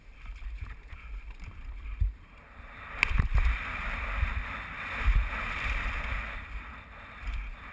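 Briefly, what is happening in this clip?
Wind buffeting a helmet-mounted camera's microphone, mixed with a downhill mountain bike rattling and its tyres rumbling over dirt, wooden ramps and rock. The noise surges and fades with speed, with a few sharp knocks from hard impacts.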